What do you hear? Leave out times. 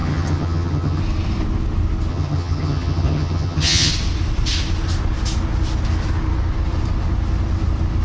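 Volvo B9TL double-decker bus driving, its engine droning steadily inside the cabin.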